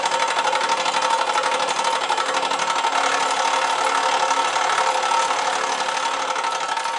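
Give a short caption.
Nitech CableX electric copper-cable stripper running with wire fed through it: a fast, even mechanical rattle over a steady motor whine.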